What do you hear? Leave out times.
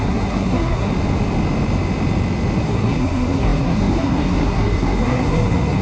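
KTM 790 Duke's 799 cc parallel-twin engine accelerating hard.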